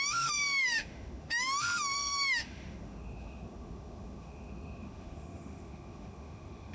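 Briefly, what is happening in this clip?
Predator call blown to lure coyotes, in a series of about a dozen short wails that rise and fall in pitch.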